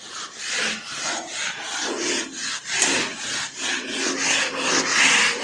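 Felt board eraser rubbed back and forth across a whiteboard in quick repeated strokes, about two a second, wiping off marker writing.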